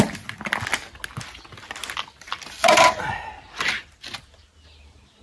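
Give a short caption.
A roller shutter's slats knocking and clattering on concrete as it is handled and laid flat.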